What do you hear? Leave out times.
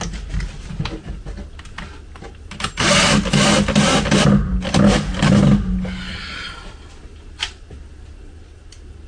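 Cordless drill running in short bursts against timber boards, driving screws into the wood.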